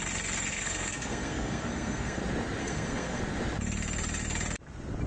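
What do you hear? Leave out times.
JK 590 crawler drill rig drilling rock with a 5-inch pneumatic down-the-hole hammer and 152 mm bit: rapid air-driven hammering over the rig's running engine.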